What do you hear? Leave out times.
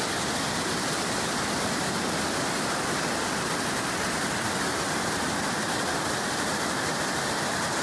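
Sea surf breaking continuously on a sandy beach.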